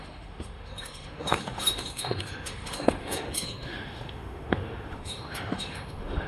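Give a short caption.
Metal trad-climbing gear clinking irregularly, with carabiners and protection on a harness rack jingling against each other as the climber moves, in many short, sharp, ringing clinks.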